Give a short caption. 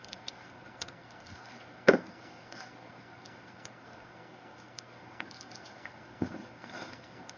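Small, sharp plastic clicks and taps as a small screwdriver and fingers work the space-bar retainer clips of an HP Mini 5101 laptop keyboard, irregularly spaced.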